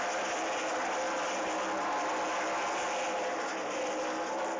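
NASCAR Cup stock cars' V8 engines running at race speed as the cars pass, a loud steady drone of several engines at once that eases slightly about four and a half seconds in.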